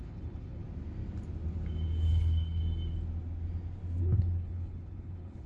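A low steady rumble that swells twice, with a brief high-pitched beep about two seconds in.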